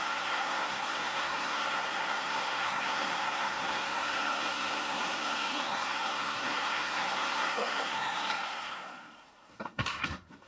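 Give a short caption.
A Dremel-type flex-shaft rotary tool runs steadily at one pitch while a 1 mm drill bores an eye-pin hole in Welsh slate.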